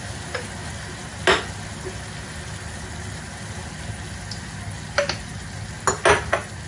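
Sharp clinks and knocks of cookware and utensils over a faint steady background: one about a second in, then a quick cluster near the end, the loudest about six seconds in.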